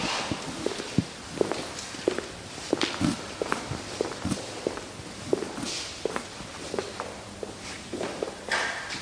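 Irregular footsteps and small knocks, with a few brief paper-like rustles, as a document is handled and signed at a table.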